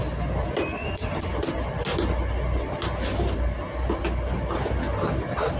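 Scissors snipping at the packing tape and cardboard of a box: a run of sharp clicks and snaps about half a second in, then a couple more near the end.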